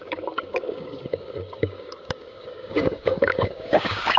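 Swimming heard with the microphone under water: muffled, with scattered sharp clicks and crackles of water and bubbles. About four seconds in the microphone breaks the surface and splashing water sounds open up.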